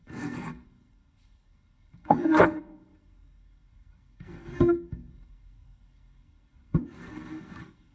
The sound of table when pushed or moved from its place.